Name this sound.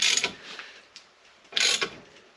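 ratchet wrench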